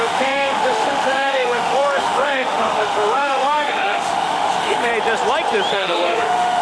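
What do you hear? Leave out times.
Stadium crowd cheering steadily after a touchdown.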